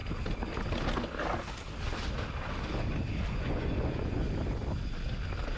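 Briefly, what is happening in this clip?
Mountain bike riding over a dry dirt and rock trail: wind buffets the camera's microphone over tyre noise, with scattered knocks and clacks from the bike over bumps.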